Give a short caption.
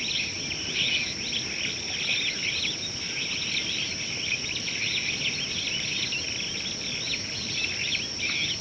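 Dense, steady chorus of insects chirring, with a continuous high whine above it.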